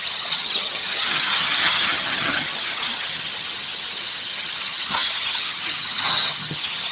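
Sea waves washing and splashing against breakwater boulders, surging about one and a half seconds in and twice more near the end.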